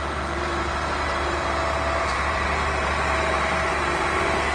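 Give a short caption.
Feed-mixer truck driving on a gravel road, its engine running steadily and getting louder as it approaches and comes alongside.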